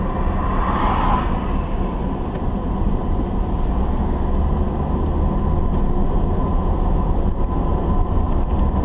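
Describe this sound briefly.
Steady low road and engine rumble inside a moving car's cabin, picked up by a dashcam behind the windscreen.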